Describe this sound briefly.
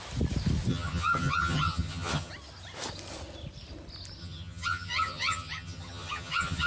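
Goldendoodle puppy yipping and whimpering in runs of three to five short, high cries, repeated several times.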